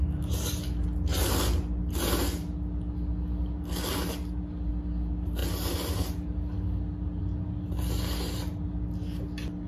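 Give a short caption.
A person slurping noodles from a bowl of noodle soup in a series of short sucking slurps.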